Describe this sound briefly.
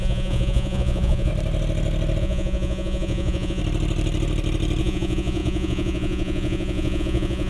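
2015 Yamaha R1's crossplane inline-four running at a steady idle through a Graves aftermarket exhaust.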